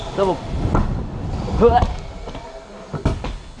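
Scooter wheels rolling over a skatelite-sheeted wooden pump track, the rolling noise fading as the rider slows, with one sharp clack a little after three seconds in. A man's voice calls out over it.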